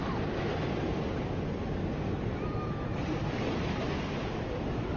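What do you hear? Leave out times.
Ocean surf washing on a sandy beach, with wind buffeting the microphone.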